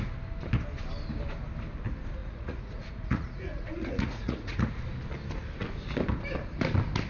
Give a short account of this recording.
In the corner of the small park, Playing basketball voice, Chat between elderly, Binaural recordings